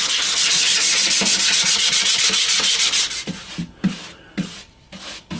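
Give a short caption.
Paintbrush strokes on plywood.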